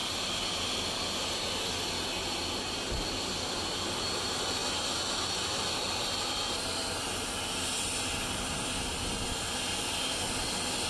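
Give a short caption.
Jet engines of a Boeing 777-200ER at taxi power as the airliner taxis in, a steady rushing noise growing gradually louder as it approaches.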